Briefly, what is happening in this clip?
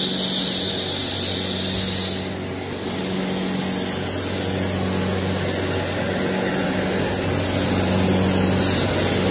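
CNC router with a 6 kW spindle cutting grooves in an aluminum composite panel.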